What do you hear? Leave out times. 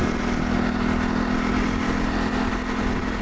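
CSC RX4 motorcycle engine, a new bike on its break-in ride.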